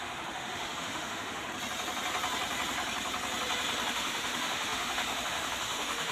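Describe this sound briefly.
Homemade engine-driven sawmill running steadily while it saws a teak log lengthwise.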